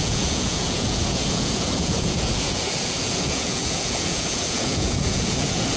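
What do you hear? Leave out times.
Sea waves breaking over rocks and washing up a sandy beach in a continuous surf wash, with wind gusting on the microphone as an uneven low rumble.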